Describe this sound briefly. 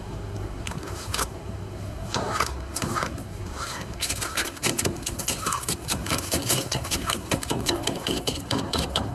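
Built-up frost in a freezer compartment being scraped by hand.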